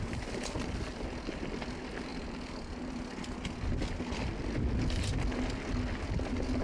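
Mountain bike rolling fast down a dirt singletrack: a steady hum from the knobby tyres, wind on the microphone, and rattling clicks from the bike over bumps, louder and rougher about four and a half seconds in.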